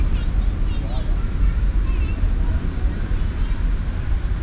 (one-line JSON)
{"title": "迪化公園, Datong Dist., Taipei City - in the Park", "date": "2017-04-10 18:01:00", "description": "in the Park, Child, The plane flew through, Traffic sound", "latitude": "25.07", "longitude": "121.51", "altitude": "8", "timezone": "Asia/Taipei"}